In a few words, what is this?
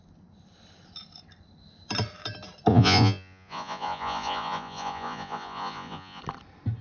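water dispenser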